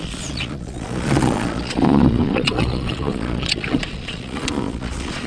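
Wind on the microphone and water noise around a kayak, with a few sharp clicks and light knocks of fishing gear being handled.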